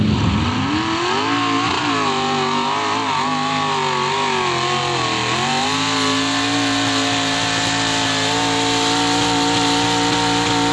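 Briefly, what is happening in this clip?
Mud-bog 4x4 truck engine running hard through a mud pit.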